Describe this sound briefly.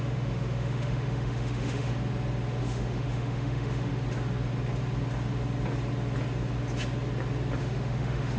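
Steady low hum of a furnace running.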